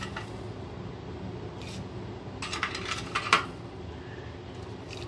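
Wooden spatula scraping and knocking against the inside of a steel pot of thickening milk as it is stirred: a few scattered clicks, then a quick run of louder knocks about two and a half seconds in, over a low steady hum.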